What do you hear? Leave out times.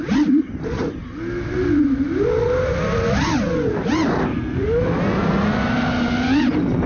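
Five-inch FPV quadcopter (iFlight Nazgul Evoque F5) motors and propellers whining, the pitch sweeping up and down with the throttle through freestyle moves, recorded on board with wind rush.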